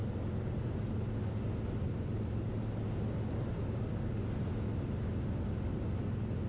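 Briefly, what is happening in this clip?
Harley-Davidson Softail Slim's V-twin engine running steadily at highway cruising speed, mixed with the rush of wind and road noise.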